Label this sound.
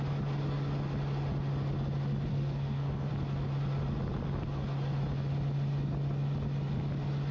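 jet boat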